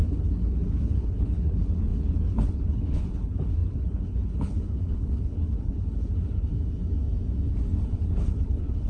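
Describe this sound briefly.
Boeing 737-800's CFM56 turbofan engines at full takeoff thrust, a loud, steady, deep rumble heard from inside the cabin.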